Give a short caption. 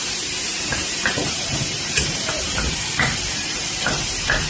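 Irregular light metallic clicks and taps of pliers working at a damaged valve seat in an aluminium Suzuki Hayabusa cylinder head.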